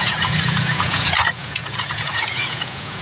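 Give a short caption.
Small electric motors and plastic gearboxes of 1/12-scale RC crawlers running as they climb a dirt slope, with scattered small ticks of tyres on dirt and pebbles.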